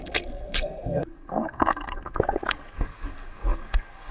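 Pool water gurgling and splashing, heard both below and at the surface, with many sharp knocks and clicks. It cuts off suddenly near the end.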